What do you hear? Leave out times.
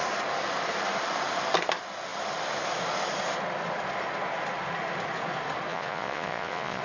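O gauge model train running on the layout's track: a steady noise of wheels and motor on the rails.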